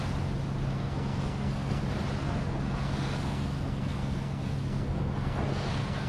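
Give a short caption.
A boat's engine running steadily with a low drone, under the rush of water along the hull and wind buffeting the microphone.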